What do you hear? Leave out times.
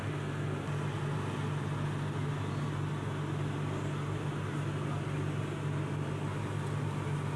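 Steady mechanical drone of a commercial kitchen, a fan-like rush over a constant low hum.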